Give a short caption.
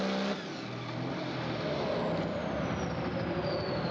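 Turbocharged diesel engine of a John Deere super stock pulling tractor running flat out under load while dragging a weight-transfer sled, its note wavering up and down.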